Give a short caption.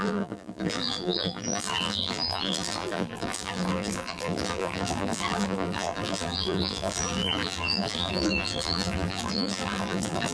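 Miniature hand pump being worked: quick small clicks and rattles from the handle, with water running from the spout and splashing into a small pool. High chirps sound faintly in the background.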